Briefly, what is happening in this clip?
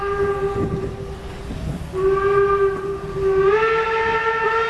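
Steam locomotive whistles blown in a series of long blasts, mostly on a lower note, sometimes two notes together.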